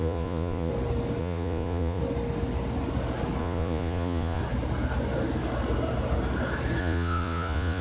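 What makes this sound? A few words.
engine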